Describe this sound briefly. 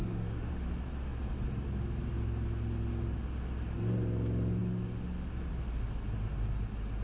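2021 Ram 1500 TRX's supercharged 6.2-litre V8 running while driving, a steady low drone.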